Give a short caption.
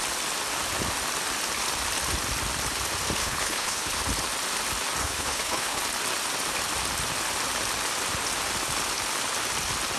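Heavy rain pouring onto a concrete lane and plants, a dense steady hiss, with irregular low rumbles underneath.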